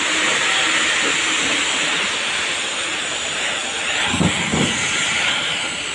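TIG welding on a stainless steel pipe joint: the arc and shielding gas make a steady hiss. A single short low thump comes near the middle.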